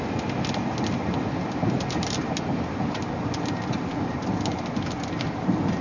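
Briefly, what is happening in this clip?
Steady road and engine noise heard inside a car driving on a wet road, with rain ticking on the windshield and roof.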